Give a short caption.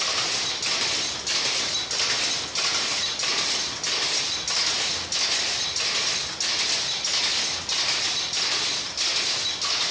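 A 4×4 pick-and-pick power loom with a jacquard head weaving at full speed.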